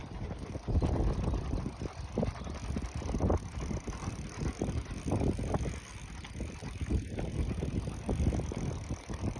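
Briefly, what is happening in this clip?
Irregular crunching, knocking and rumbling from movement along a dirt track, with wind buffeting the phone's microphone.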